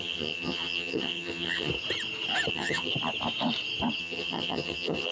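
Newborn piglets squealing and grunting in short calls, a few high arched squeaks among them, over a steady high insect chirring.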